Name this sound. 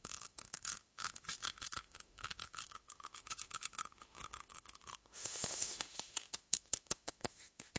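teeth tapping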